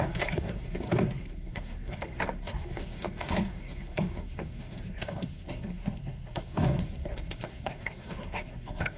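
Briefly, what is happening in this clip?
Plastic multi-pin wire-harness plugs being handled and pushed into the sockets of a replacement Crown boiler control board: scattered clicks and knocks.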